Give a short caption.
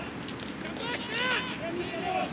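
Pitch ambience at a football match: players' distant shouts and calls over a steady background murmur.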